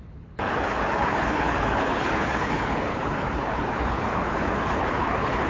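Steady roar of city street traffic, cutting in abruptly about half a second in after a faint low hum.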